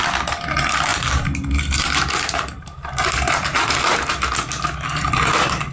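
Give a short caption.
Scissors cutting across the top of a crinkly plastic snack packet, the wrapper crackling and rustling in many small irregular clicks as it is cut and handled.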